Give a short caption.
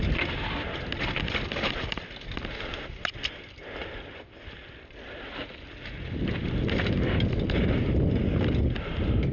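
Mountain bike riding down a dirt forest trail: tyre noise and sharp rattling clicks of the bike over rough ground.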